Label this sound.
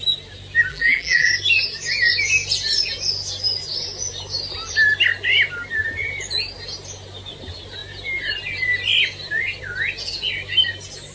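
bird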